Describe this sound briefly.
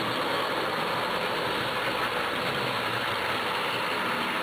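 HO-scale model trains running past on the layout track.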